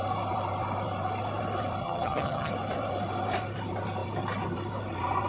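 Diesel engines of a JCB 3DX backhoe loader and a tractor running steadily, with a few light knocks around the middle.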